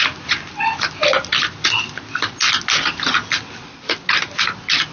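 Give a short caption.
A deck of tarot cards being shuffled by hand.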